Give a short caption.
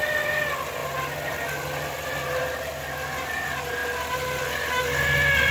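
A GM van's engine running, with a steady whine from under the hood over the low engine hum.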